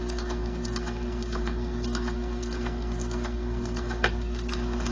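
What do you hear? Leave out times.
Industrial triple-feed walking-foot sewing machine stitching thick leather: quick, regular ticking of the needle and feed mechanism over a steady motor hum.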